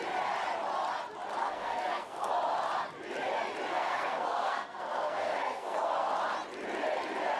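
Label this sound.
crowd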